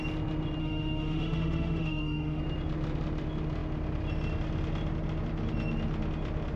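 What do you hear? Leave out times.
Rear-mounted diesel engine of an Alexander ALX400 double-decker bus, heard from the back seats of the lower deck, running with a steady drone.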